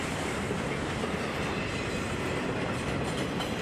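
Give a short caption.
Freight train boxcars rolling past close by: a steady, loud rumble and clatter of steel wheels on the rails, with brief high squeals from the wheels.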